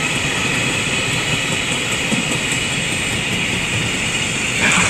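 JR Freight container train's wagons rolling past, wheels running over the rails and clattering over the rail joints in a steady rolling noise. A brief louder burst about five seconds in.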